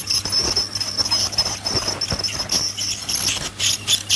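A metal dental scaler scraping hardened tartar off a poodle's teeth: a quick, irregular run of short scratchy clicks and scrapes.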